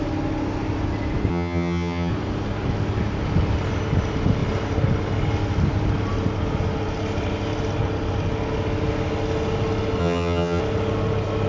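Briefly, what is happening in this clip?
Steady drone of a boat's diesel engine, a constant hum with overtones, with wind gusting on the microphone.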